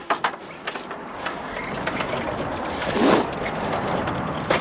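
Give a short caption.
Metal appliance dolly being handled: scattered clanks, knocks and rattles of its frame and fittings.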